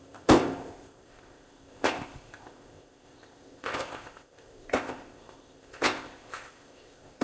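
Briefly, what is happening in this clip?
Plastic toy guns, some in cardboard boxes and blister packs, dropped one after another onto artificial grass, each landing with a thud or plastic clatter.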